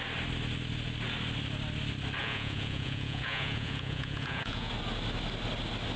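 Steady low engine hum with wind noise on the microphone; about four and a half seconds in it gives way to a rougher, uneven low rumble with wind.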